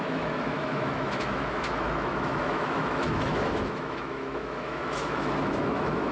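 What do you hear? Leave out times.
Ford Ka race car's small, standard four-cylinder engine running hard on track, heard from inside the stripped cabin.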